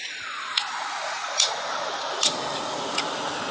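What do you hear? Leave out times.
Dry sticks snapped by hand for firewood.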